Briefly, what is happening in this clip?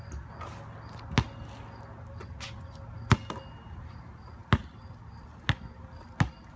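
A basketball bouncing on a concrete driveway.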